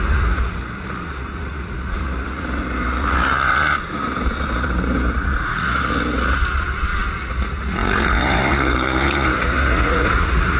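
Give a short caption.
KTM 250 SX two-stroke motocross bike engine being ridden hard, its pitch climbing and falling over and over with throttle and gear changes. The revs drop sharply a few times when the throttle is shut.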